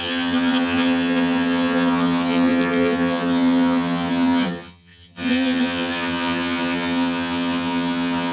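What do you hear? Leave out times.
Electric hand blender running in a pot of boiled lentils, puréeing them, with a steady motor hum.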